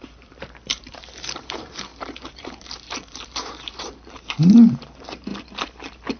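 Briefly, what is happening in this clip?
Close-miked chewing of a shrimp mandu dumpling: soft wet smacks and clicks of the mouth working the food.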